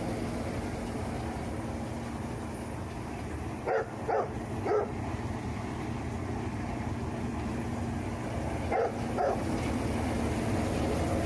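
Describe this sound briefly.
Brush roller onion peeling machine running steadily, its rollers tumbling onions and scrubbing off the skins, with a constant hum.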